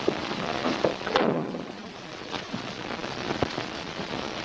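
Footsteps on a wooden floor and a door being handled, with a heavier knock about one and a half seconds in, then a few lighter steps over a steady background hiss.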